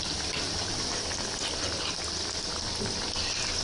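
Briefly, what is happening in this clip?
Banana-flower and chana dal vadais deep-frying in a kadai of hot oil: a steady sizzle with a few faint ticks scattered through it.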